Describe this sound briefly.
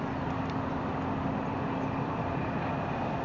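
Steady low rumble with a constant hum from a large naval training ship passing close by under way.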